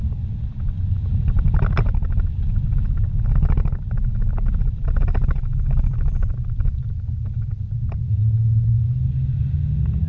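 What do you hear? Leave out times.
Car driving on a worn road, heard inside the cabin: a steady low rumble of tyres and engine, with a few short knocks and rattles.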